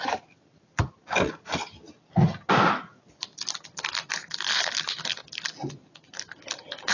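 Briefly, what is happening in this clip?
A cardboard box of 2017-18 Upper Deck Ice hockey cards being unwrapped and opened by hand and its foil card packs handled: scattered crackles, tears and taps.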